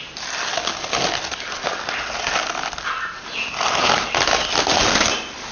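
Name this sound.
cling film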